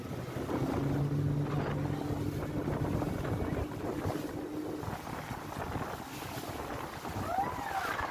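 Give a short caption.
Motorboat engine running under way.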